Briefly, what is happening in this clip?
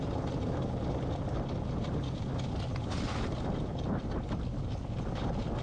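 Four-wheeled dog-team training rig rolling fast over a dirt trail: a steady rumble of tyres on earth, rattling metal frame and wind on the microphone, with a few sharp knocks from bumps.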